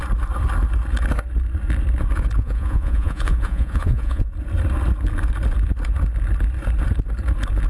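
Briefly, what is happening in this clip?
Mountain bike descending a rough dirt singletrack: steady wind rumble on the camera's microphone mixed with the rattle and frequent knocks of the bike and tyres over the ground.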